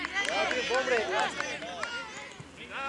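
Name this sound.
shouting voices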